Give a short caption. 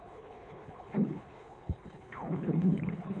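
Underwater sound in a pool.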